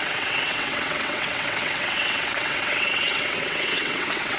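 Off-road jeep's engine idling, heard as a low even hum under a steady high-pitched drone, with short chirps every second or so.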